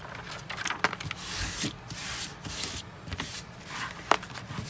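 Clear plastic release film on a diamond painting canvas rustling and crinkling as it is handled and pressed flat by hand, with a few sharp clicks among the rustles.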